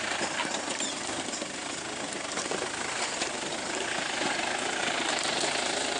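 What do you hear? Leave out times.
Off-road 4x4's engine running at low speed while it crawls over rough ground, with scattered sharp cracks and knocks throughout.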